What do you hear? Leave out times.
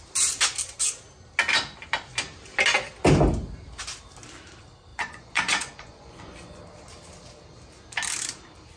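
Scattered metal clanks, knocks and clicks of hand tools against steel suspension parts on a pickup's front spindle.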